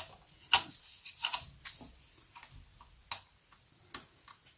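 Light, irregular clicks and taps of a multimeter and its test probe being handled against a capacitor on a bare metal radio chassis.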